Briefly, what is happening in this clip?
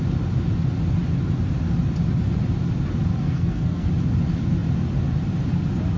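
Steady low rumble of airflow and engines inside the cabin of a Boeing 777-300 airliner during its descent to landing, with a few faint ticks.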